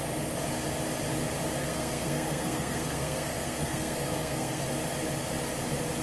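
Steady steam hiss from a standing steam locomotive, an even rushing noise with a faint low hum underneath.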